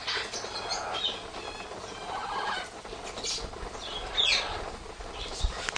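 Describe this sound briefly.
Amazon parrots squawking and chattering in short, varied calls over the steady hiss and patter of an aviary misting system spraying water.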